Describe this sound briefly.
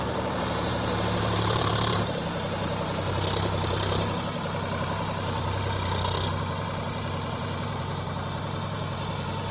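Sonalika DI 740 III tractor's diesel engine running steadily while its hydraulics tip up a loaded trolley to dump mud.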